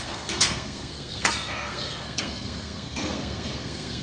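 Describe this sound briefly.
Irregular clicks and knocks in a cattle barn.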